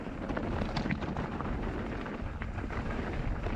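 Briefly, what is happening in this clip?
Mountain bike descending a rough trail: tyres rumbling over stones and roots, with frequent knocks and rattles from the bike.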